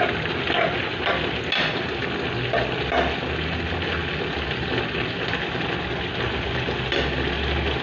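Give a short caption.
Vegetables sizzling steadily in a frying pan as they finish cooking, with a metal spoon stirring and clinking sharply against the pan now and then.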